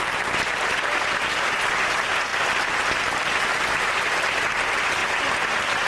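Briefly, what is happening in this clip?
Theatre audience applauding steadily through a curtain call, a dense, even clapping with no break.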